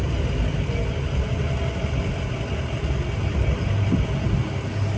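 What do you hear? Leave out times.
Safari tram running along its route, a steady low engine rumble throughout.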